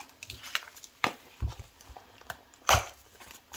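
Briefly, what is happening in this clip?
Paper and laminated challenge sheets being handled on a table: scattered rustles and crinkles with light taps.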